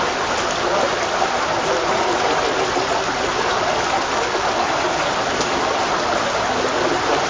Rue de l'Alzette, Esch-sur-Alzette, Luxemburg - fountain
River Alzette flows under this street which is named after it. Some maps still suggest a visible water body, but only a fountain reminds on the subterranean river.
(Sony PCM D50)
Canton Esch-sur-Alzette, Lëtzebuerg